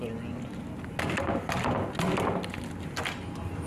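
A quick series of six or seven sharp knocks, pounding on a wooden room door, starting about a second in and lasting about a second and a half.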